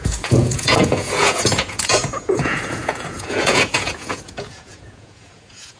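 Metal clanks and scraping as a small sheet-metal stove and its metal rods are handled, with sharp knocks about a half and one and a half seconds in.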